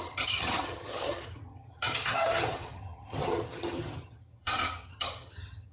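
Metal spoon scraping and knocking against a metal cooking pot while cooked rice is mixed through, in four sudden strokes that each fade away, the last two close together. The rice is being turned once before the pot is covered to steam on dum.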